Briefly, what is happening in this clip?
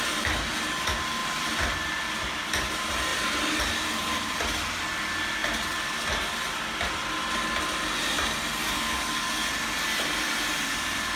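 iRobot Roomba 871 robot vacuum running as it drives across a tiled floor: a steady whir from its motor and brushes with a faint high whine, and a few light clicks.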